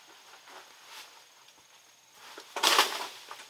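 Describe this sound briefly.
Bamboo being cut and hauled.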